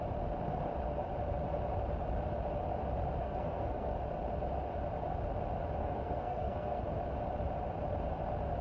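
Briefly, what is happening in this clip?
Single-cylinder Romet ADV 250 motorcycle running at steady road speed, its engine drone mixed with wind rush on the bike-mounted microphone.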